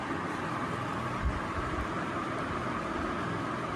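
Steady, even background noise, like a running room appliance, with one soft low thump about one and a half seconds in.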